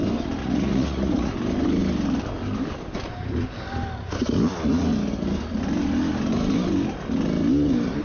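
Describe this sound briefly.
Dirt bike engine revving hard, the throttle opening and closing again and again so the pitch keeps rising and falling.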